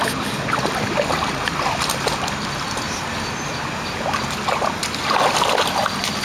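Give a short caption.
A dog pawing and nosing at the water in a shallow inflatable kiddie pool.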